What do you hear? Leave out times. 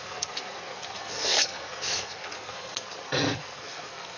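Steady rain falling on the pickup cab, heard from inside. A handful of short, sharp scraping clicks stand out over it as a ring-pull sardine tin is worked open.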